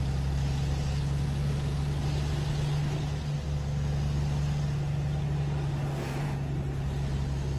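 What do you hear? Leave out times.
Diesel engine of an empty tractor-trailer pulling uphill, heard inside the cab.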